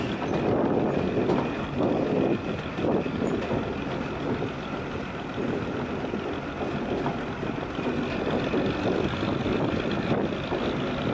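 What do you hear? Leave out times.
Tractor engine running steadily under load as it tows a fishing boat on its trailer across the sand.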